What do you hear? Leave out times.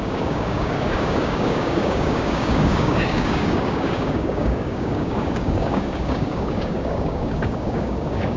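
Sea surf washing and breaking around a rubber inner-tube float, a steady rush of foaming whitewater heard close to the water, with wind on the microphone.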